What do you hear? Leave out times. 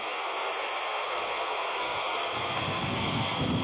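Baofeng handheld transceiver's speaker hissing with FM receiver static while tuned to the AO-91 satellite downlink on 145.960 MHz, no voice coming through.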